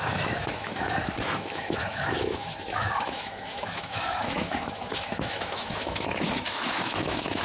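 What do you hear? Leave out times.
Puppies and an adult dog romping on snow: irregular scuffling and crunching of paws and footsteps.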